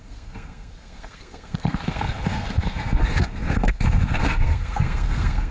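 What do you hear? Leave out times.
A pike strikes a Spintube lure at the surface of shallow water.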